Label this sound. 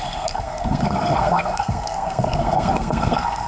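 scuba bubbles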